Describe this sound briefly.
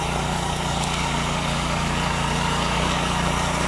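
Engine of a 7 HP centre-rotary power weeder running steadily while its tines till the soil.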